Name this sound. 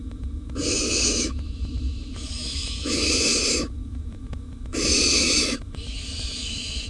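barn owl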